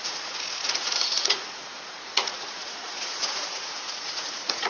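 Light clicks and rattles from a Suzuki TL1000R's front end as the handlebars are turned. There is a cluster of clicks in the first second and a half, a sharper single click about two and a half seconds in, and scattered ticks after that.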